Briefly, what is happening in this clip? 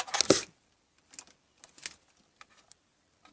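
Light clicks and taps from multimeter probes and their leads being handled over a circuit board.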